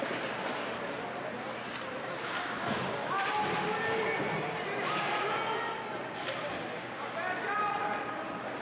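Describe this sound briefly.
Ice hockey game in a rink.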